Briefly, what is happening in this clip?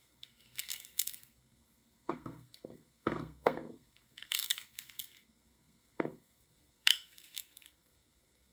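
Handling of makeup containers and a small metal spatula scraping eyeshadow and glitter: a series of short scrapes, taps and clicks with pauses between them.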